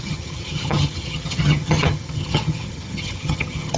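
Rope being wrapped and pulled tight around wooden poles: soft rustling of the cord over the wood with a few scattered light clicks and taps, the sharpest about two seconds in.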